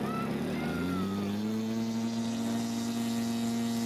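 Giant-scale RC Pitts Model 12 biplane's 150cc gasoline engine running in flight, throttling up about a second in and then holding a steady, higher pitch.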